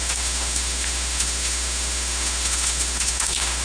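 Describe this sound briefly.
Scattered keystrokes on a laptop keyboard, faint over a steady low hum.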